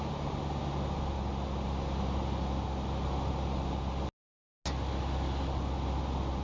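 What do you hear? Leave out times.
Cessna 172S's four-cylinder Lycoming engine and propeller droning steadily, heard from inside the cabin.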